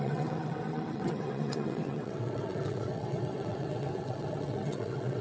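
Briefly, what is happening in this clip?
Factory machinery running steadily, a continuous hum with light clicks and knocks.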